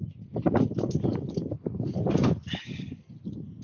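Semi-trailer landing gear being hand-cranked up: a run of irregular clicks and clunks from the crank and leg gearing over a low rumble, as the trailer's weight shifts off the legs onto the tractor's fifth wheel.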